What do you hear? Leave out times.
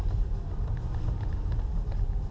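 Audi A5 Cabriolet driving, heard from inside the cabin: a steady low rumble of engine and road noise with a faint engine note.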